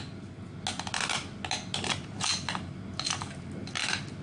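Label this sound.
spoon and bowl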